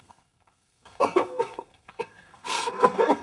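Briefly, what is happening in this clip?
A man crying hard in three bouts of sobs, each opening with a sharp gasping breath and breaking into wailing cries.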